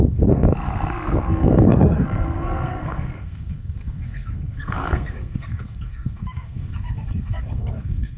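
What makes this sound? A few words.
wild dog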